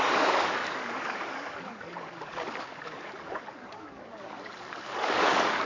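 Small sea waves washing onto the shore twice, a few seconds apart, each swelling and fading over about a second, with faint chatter of a crowd of people behind.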